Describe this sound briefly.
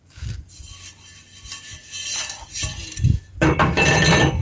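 Metal exhaust pipe parts being handled and fitted together, clinking and scraping against each other in a few separate bursts with pauses between.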